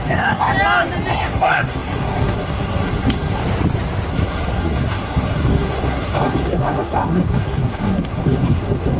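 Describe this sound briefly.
Wind rumbling on the microphone over the splashing of a large crew paddling a long Khmer racing boat.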